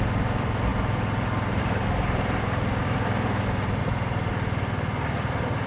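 Golf cart's engine running steadily as the cart drives along a street, with a low, even hum.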